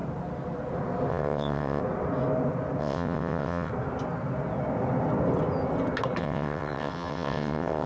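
Steady low rumble of distant engine noise with a faint wavering hum, swelling twice, and a single sharp click about six seconds in.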